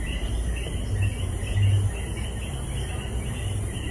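Evening chorus of night insects: a steady high-pitched buzz with many short chirps repeating several times a second, over a faint low hum.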